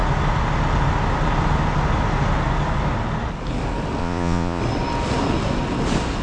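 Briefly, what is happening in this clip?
Curbside traffic ambience dominated by an idling coach bus.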